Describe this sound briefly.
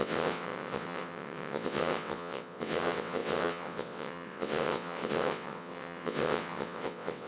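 Consumer fireworks firing a continuous barrage: a dense, rapid string of sharp bangs from launches and bursting shells.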